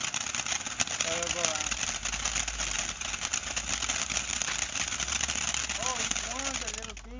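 Ground fountain firework spraying sparks, a steady hiss with dense crackling that cuts off about six and a half seconds in as the fountain burns out.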